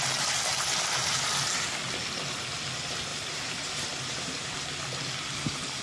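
Sliced onions and tomatoes sizzling as they fry in oil in a kadai, a steady hiss that drops a little in level about one and a half seconds in. A single click sounds shortly before the sound cuts off suddenly near the end.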